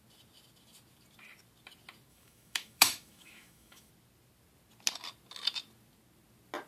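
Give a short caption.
Short, sharp plastic clicks and snaps of a 3D-printed PLA clamp being clipped onto a printed handrail and prised apart.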